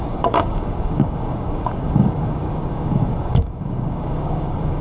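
Several sharp knocks and taps over a steady low hum, the loudest about three seconds in.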